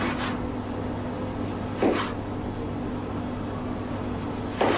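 Kitchen knife slicing a tomato on a plastic cutting board: faint cuts, with two sharper knocks of the blade on the board, about two seconds in and again near the end, over a steady low hum.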